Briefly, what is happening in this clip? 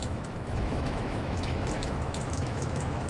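Raindrops falling on a porch, many recordings layered into a dense patter of individual drop ticks over a steady rain hiss, placed around the listener in 3D sound.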